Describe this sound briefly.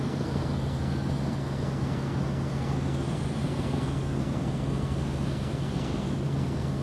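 Helicopter in flight: steady engine and rotor noise with a constant low hum, unchanging throughout.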